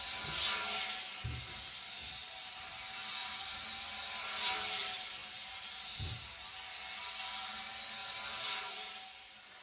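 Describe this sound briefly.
Small electric drone motors and propellers of a four-engine model Lancaster bomber flying round a pole.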